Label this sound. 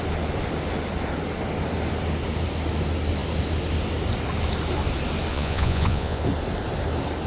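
fishing rod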